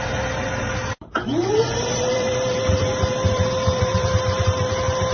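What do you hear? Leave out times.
Vacuum cleaner running with a steady whine.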